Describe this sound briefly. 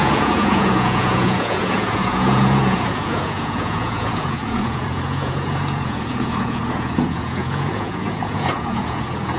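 Diesel engines of Tata multi-axle tipper trucks labouring through deep mud, the engine note rising and falling, with a few sharp knocks.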